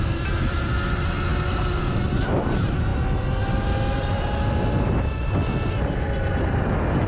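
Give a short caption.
A Sur Ron X electric dirt bike's motor whining as it rides, the pitch rising and falling with speed. Wind rumbles on the microphone underneath.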